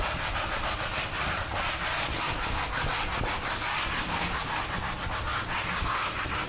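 A cloth duster rubbing marker writing off a whiteboard, in quick back-and-forth scrubbing strokes, several a second.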